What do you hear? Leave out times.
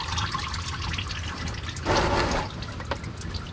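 Automatic transmission fluid draining from the valve body into a drain pan as the filter is pulled.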